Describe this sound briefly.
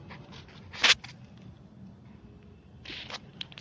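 Scattered rustling and scraping.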